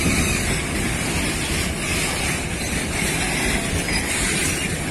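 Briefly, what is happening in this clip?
A loaded freight train's boxcars rolling past on steel wheels.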